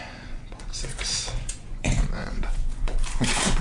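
A trading card box being cut open with a folding knife and its packaging handled: scattered scrapes, rustles and light taps, getting busier with a cluster of sharper clicks about three and a half seconds in.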